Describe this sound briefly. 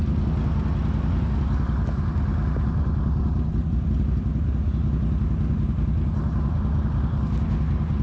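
ATV engine running steadily.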